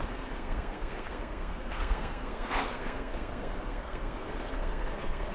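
Shallow rocky forest stream babbling steadily, with two brief sharp noises about one and a half and two and a half seconds in.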